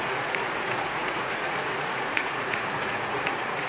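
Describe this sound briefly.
Sustained applause from the large assembly of parliamentarians.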